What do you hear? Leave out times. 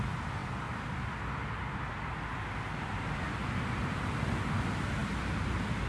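Steady rumble of airliner jet engines heard from a distance as aircraft taxi and take off.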